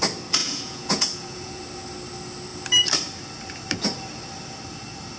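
AMX 4 portable X-ray unit going through prep and exposure: a steady electrical whine with several sharp clicks, then a short beep about two and a half seconds in as the exposure is made, after which the whine stops. A few more clicks follow.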